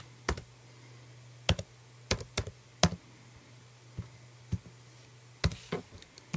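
Computer keyboard being typed on: about a dozen separate sharp keystrokes at an irregular pace, some in quick pairs, over a steady low hum.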